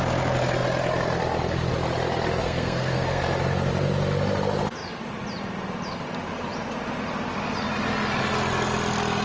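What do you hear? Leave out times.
Road traffic: the engines of passing buses, vans and a truck running with a steady low hum over road noise.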